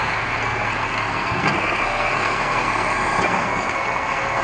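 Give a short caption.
Side-loading garbage truck's engine running steadily at idle, with scattered knocks and clatter from its lifting arm and the wheelie bins.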